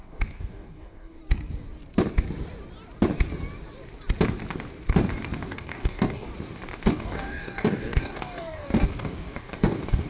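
Aerial firework shells bursting overhead in quick succession, a sharp bang every half second or so.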